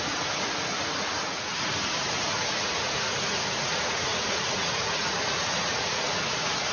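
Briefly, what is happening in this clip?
Backpacking canister stove burning with a steady rushing hiss.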